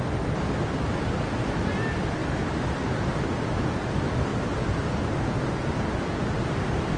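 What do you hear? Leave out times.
Steady, unbroken rush of water from a mountain stream cascading over rocks.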